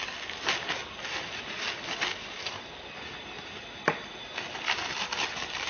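Bubble wrap crinkling and rustling as it is handled and pulled off a wrapped card, in irregular crackly bursts, with one sharp click about three and a half seconds in.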